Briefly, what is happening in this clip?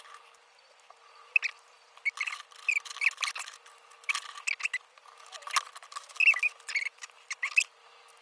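Paper and plastic embellishment packets being handled on a cutting mat: irregular sharp clicks and taps, mixed with many short, high squeaky chirps.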